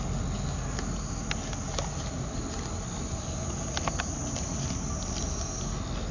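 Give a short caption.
A steady, high-pitched drone of summer insects, with scattered sharp clicks and snaps as goats crop grass.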